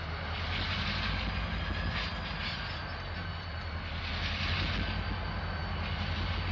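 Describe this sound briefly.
Two Norfolk Southern diesel locomotives rumble steadily as they move slowly through the yard pulling covered hopper cars. Wheel and rail noise rises and falls over the engines' sound.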